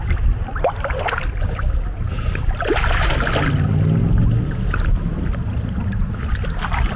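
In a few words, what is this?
waves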